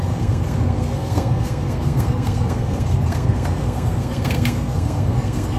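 A steady low rumble throughout, with a few faint scrapes and crunches as a plastic measuring cup scoops packed snow from one bowl and tips it into another.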